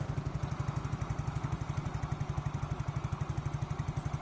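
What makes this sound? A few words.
scooter engine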